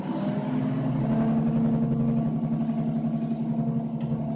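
Front-load garbage truck's engine revving up, rising in pitch around the start, then holding steady at high revs with a loud drone that eases slightly near the end.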